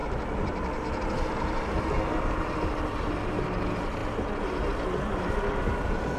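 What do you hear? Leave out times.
Wind rushing over the microphone and road noise from riding an electric bike at speed, with a faint steady motor whine.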